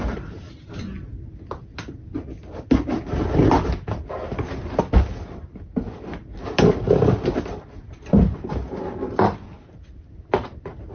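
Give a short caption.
A cardboard shipping box being cut open with a knife and handled: irregular scrapes, taps and rustles of cardboard.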